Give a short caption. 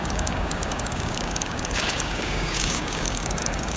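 Fishing reel clicking rapidly and steadily, over the steady rush of shallow creek water.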